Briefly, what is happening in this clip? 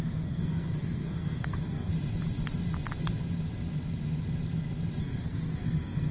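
Steady low drone of a Boeing 777-300ER's cabin in cruise flight: engine and airflow noise heard from a window seat.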